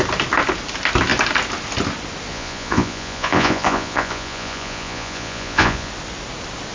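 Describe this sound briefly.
Hands pulling old potting medium off an orchid's root ball, the bark and compost crackling and rustling as it crumbles and drops onto a wooden table.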